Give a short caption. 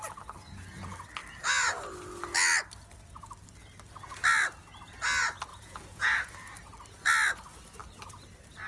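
A flock of house crows cawing: short harsh caws follow one another throughout.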